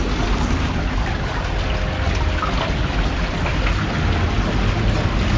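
Glacial meltwater pouring steadily down into a small moulin, a shaft in the glacier ice, with continuous splashing.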